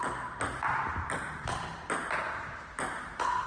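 Table tennis rally: the celluloid-type ball clicking off the table and the two bats in quick alternation, about two to three hits a second, one bat faced with Spinlord Hai long-pimple rubber. Each hit echoes briefly in the sports hall.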